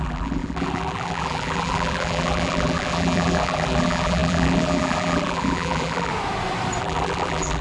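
An off-road 4x4's engine working under load as it crawls through rocky ruts on a steep trail, with a whining note that rises and then falls near the end.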